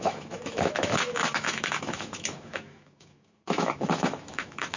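Plastic wrapping and packing tape on a cardboard parcel crinkling and crackling as it is handled and slit open with a utility knife, with a brief break about three seconds in.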